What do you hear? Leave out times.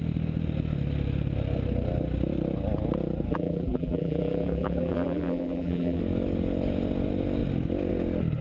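Motocross bike engine heard from on board, revving up and falling back again and again as the bike rides a dirt track.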